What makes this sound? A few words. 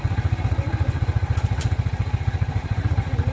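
motorcycle engine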